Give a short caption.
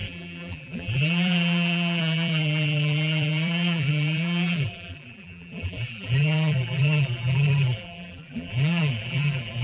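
Chainsaw cutting into a tree.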